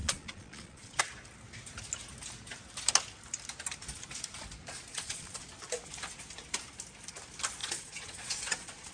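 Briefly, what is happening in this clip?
The first scattered strikes of a summer hailstorm: irregular sharp ticks of stones and drops hitting a wooden deck and its surroundings.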